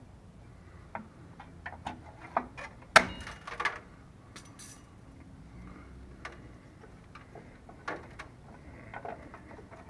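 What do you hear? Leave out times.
Hand tools clinking and scraping on the rear drum brake hardware (shoes and return springs) of a 1981 K5 Blazer as the springs are worked off with a brake spring tool.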